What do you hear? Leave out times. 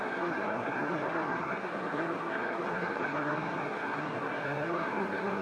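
A fan running: a steady whir with a faint low hum underneath.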